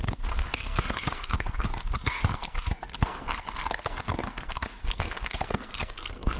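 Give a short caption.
Border Collie chewing and crunching raw food close to the microphone: a dense, continuous run of crunches and crackles.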